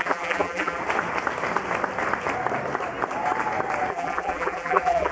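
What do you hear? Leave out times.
Audience applauding: dense, steady clapping from a large group.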